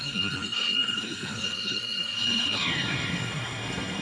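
Electric siren on a Kubota L3301 tractor winding up to a steady high wail, holding it, then winding down in pitch and dying away about three seconds in. The tractor's diesel engine runs underneath.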